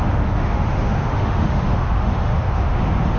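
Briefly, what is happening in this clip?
Steady driving noise of a car moving along a city road: a constant low rumble of tyres and engine, with no distinct events.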